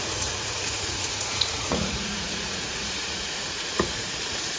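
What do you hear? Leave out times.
Food frying in hot oil in a pan.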